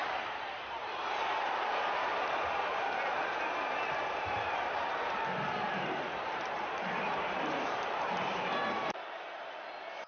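Stadium crowd noise with individual shouts rising out of it, swelling about a second in and holding. It cuts off abruptly near the end, where a quieter sound takes over.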